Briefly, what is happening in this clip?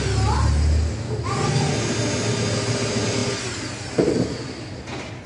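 Cordless drill/driver running, driving screws to fix a cabinet door's hinge.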